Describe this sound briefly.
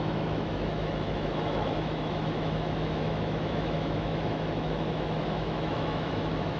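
Cessna 172's piston engine and propeller heard from inside the cabin: a steady drone with a constant low hum, holding one level.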